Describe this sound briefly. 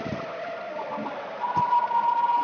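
Indoor volleyball match.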